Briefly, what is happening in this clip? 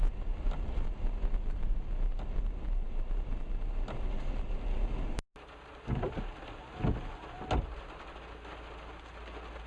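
Car driving on a wet gravel road, a steady low rumble of tyres and engine heard from inside the car.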